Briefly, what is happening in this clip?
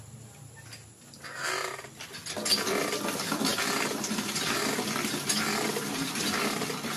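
Cast-iron lever hand pump worked in a steady rhythm, each stroke of the handle sounding in turn, with water gushing from the spout into a plastic bucket.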